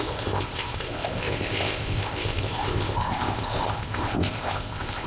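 Muddy creek water sloshing and splashing as people wade through it with hand nets, with a sharp knock about four seconds in.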